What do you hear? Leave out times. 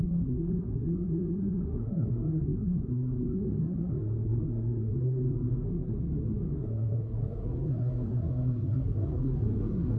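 Audi SQ8 TDI's 4.0-litre V8 turbo-diesel under full-throttle launch-control acceleration from a standstill. The engine note climbs and falls back at each upshift of the automatic gearbox.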